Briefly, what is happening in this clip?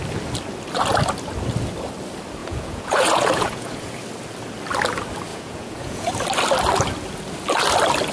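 Water splashing and lapping in about five short, irregular bursts over a faint steady hiss.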